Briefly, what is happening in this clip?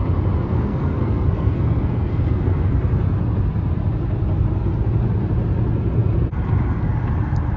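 Steady road and wind noise inside a Hyundai Sonata's cabin at highway speed, a loud low rumble of tyres and air.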